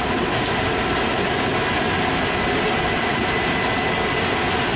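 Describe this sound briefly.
Steady, loud din of a tunnel washing machine line and its conveyors running in an industrial laundry: a constant dense machine noise with a low hum and a few steady whining tones.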